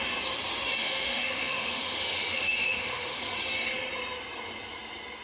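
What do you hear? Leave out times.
A VR electric locomotive and its double-deck passenger coaches passing at speed: continuous wheel-on-rail rumble with a high steady ringing tone.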